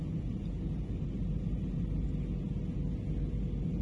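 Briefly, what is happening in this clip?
Passenger airliner in flight, heard from inside the cabin: a loud, steady low rumble of engine and airflow noise with a faint steady hum above it.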